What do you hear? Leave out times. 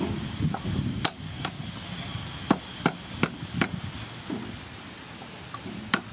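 Cooked crab claw shells being cracked open with a hand tool on a wooden board.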